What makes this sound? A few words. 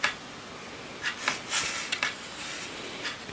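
ticking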